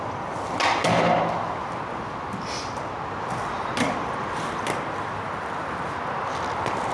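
Skateboard popped for a trick and slapping down on concrete: two sharp cracks about a second in, the second the loudest, then the wheels rolling over rough concrete with a few lighter clacks of the board.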